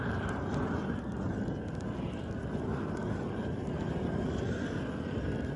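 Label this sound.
propane torch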